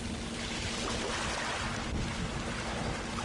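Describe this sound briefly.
Wind buffeting the microphone over open harbour water, with a faint steady low hum underneath.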